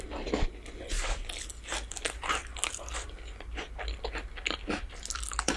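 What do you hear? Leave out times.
Close-miked crunching and chewing of a crisp chocolate biscuit.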